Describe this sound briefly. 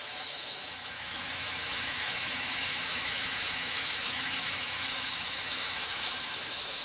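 Band saw cutting through a block of wood.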